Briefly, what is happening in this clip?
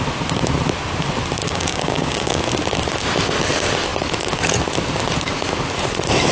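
Dry bark and thin wood shavings catching fire and burning, with many small crackles and snaps over a soft hiss.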